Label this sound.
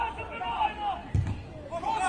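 voices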